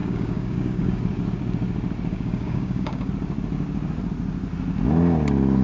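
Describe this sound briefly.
Kawasaki Ninja ZX-10R inline-four with a Brocks slip-on exhaust idling steadily.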